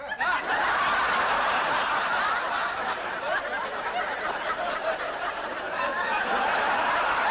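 Studio audience laughing: a long wave of crowd laughter that swells about half a second in and keeps going.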